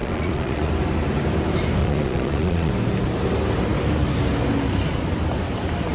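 Steady city traffic noise, a low, even rumble of road vehicles.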